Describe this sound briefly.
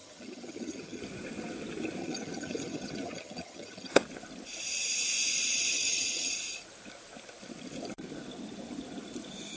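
Scuba diver breathing through a regulator underwater.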